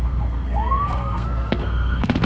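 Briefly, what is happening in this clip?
Aerial fireworks bursting.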